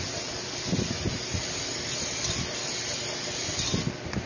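Aerosol spray-paint can hissing steadily as it sprays fast-dry paint onto a car battery case, cutting off about four seconds in. A few dull knocks come around a second in and just before the spray stops.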